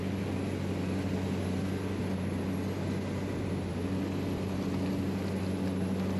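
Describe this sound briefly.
Hyundai hydraulic excavator's diesel engine running steadily under digging load, with a deep even hum and a few faint knocks.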